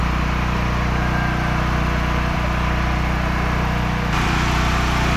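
A small engine running steadily with an even, low hum.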